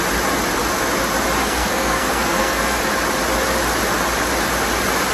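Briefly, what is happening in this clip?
Tunnel car wash running: spinning foam brushes scrub a soaped car while water sprays, making a steady rushing noise with a faint constant hum underneath.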